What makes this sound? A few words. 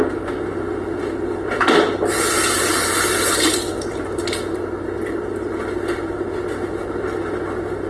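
water tap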